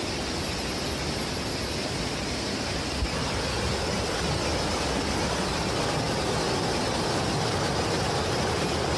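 Steady rush of a rocky jungle stream's cascade, growing louder in the second half. One short thump about three seconds in.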